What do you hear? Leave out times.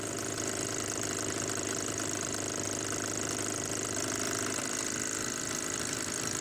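Robart electric hobby paint shaker running steadily, shaking a dropper bottle of airbrush paint that has small gemstone mixing beads inside.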